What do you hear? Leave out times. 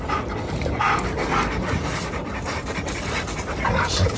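Giant schnauzers panting hard as they wrestle.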